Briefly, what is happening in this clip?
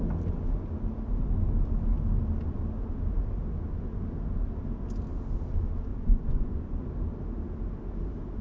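Audi A4 Avant heard from inside its cabin as it pulls away and drives on: a steady low engine and road rumble that swells as the car moves off.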